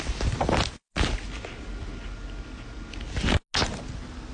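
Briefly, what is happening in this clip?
Paper being handled and drawn on: low handling noise with a few short rustles.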